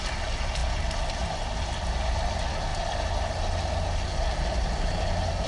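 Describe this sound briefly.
Pressurised water rushing steadily out of a rusted-through hole in an underground cast iron supply pipe into the flooded pit, with a steady low rumble beneath it.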